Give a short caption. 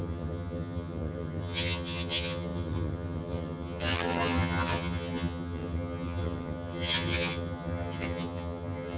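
Frozen blueberries shaken from a plastic pouch into a plastic blender cup: a few short bursts of clicking rattles.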